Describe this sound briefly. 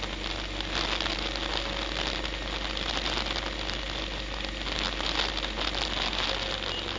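Wind and road noise rushing over a small camera microphone on a vehicle travelling at highway speed, with a steady low engine hum underneath.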